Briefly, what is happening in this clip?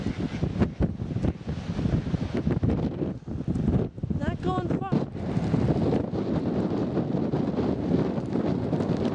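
Strong gale-force wind buffeting the microphone, a dense steady rush.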